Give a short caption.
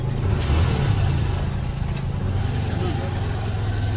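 Low, steady rumble of a motor vehicle engine running close by, with faint voices in the background.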